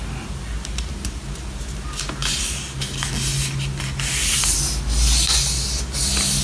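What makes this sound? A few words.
paper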